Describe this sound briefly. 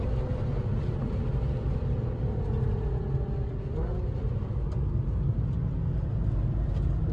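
Car engine and road noise heard inside the cabin of a Mk4 Volkswagen driven briskly along a winding road. The engine's pitch rises and falls again and again as it pulls and eases off through the bends, over a steady low rumble.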